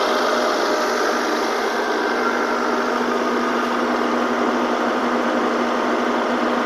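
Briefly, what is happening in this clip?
Compact tractor's diesel engine running steadily.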